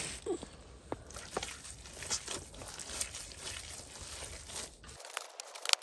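Hands kneading raw minced meat and spice paste for çiğ köfte in a steel tray: soft, irregular squishing with scattered small sticky clicks.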